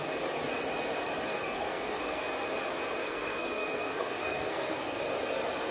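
Handheld hair dryer blowing steadily at a constant pitch, with a faint high whine from its motor.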